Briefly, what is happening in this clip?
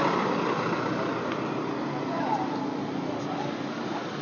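Street traffic.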